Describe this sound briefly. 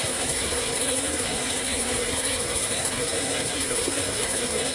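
Engine of the machine lifting the chained wrecker boom, running steadily at a low, even speed.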